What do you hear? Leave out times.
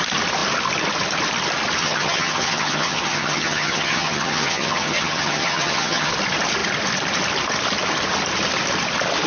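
Stream water pouring out of a stone culvert into a pool, a steady rush and splash.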